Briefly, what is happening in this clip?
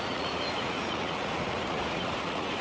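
Steady outdoor background noise, an even hiss, with faint thin high-pitched calls repeating in the distance.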